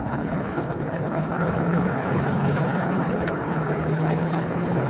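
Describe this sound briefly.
A MAN TGS 26.320 lorry's six-cylinder diesel engine running under way, heard from inside the cab, with steady road and tyre noise.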